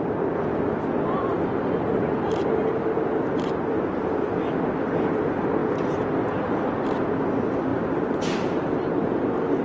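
Passenger train rolling across a distant bridge, a steady even running noise with a few brief high clicks around two and a half, three and a half and eight and a half seconds in.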